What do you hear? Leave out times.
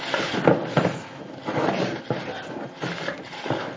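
Sewer inspection camera and its push cable scraping and rubbing in irregular bursts as they are pushed up the drain line, over a steady low hum.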